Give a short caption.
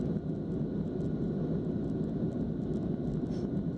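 Airliner in flight after takeoff, heard from inside the cabin: a steady, loud rumble of engines and airflow, with a faint steady whine above it.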